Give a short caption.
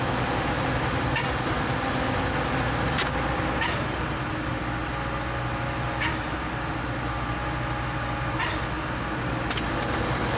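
Putzmeister trailer concrete pump running steadily while pumping.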